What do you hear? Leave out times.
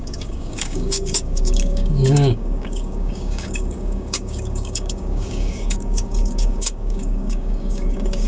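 People chewing food, the chewing coming in a steady rhythm for most of the stretch, with scattered small clicks and taps from a plastic spoon and plastic takeaway container.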